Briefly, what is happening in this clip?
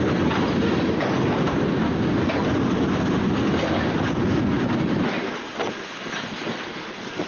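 Oil train's tank cars rolling slowly past, a steady rumble of steel wheels on the rails with scattered clicks.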